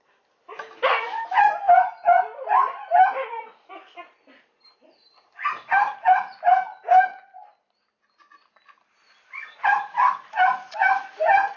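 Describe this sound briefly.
A dog yipping and whimpering in repeated high-pitched bursts.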